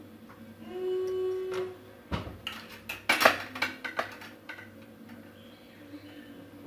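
Metal spatula and metal baking tin knocking and clattering on a granite countertop: a quick run of sharp knocks, loudest about three seconds in. Before it, a short steady hum lasts about a second.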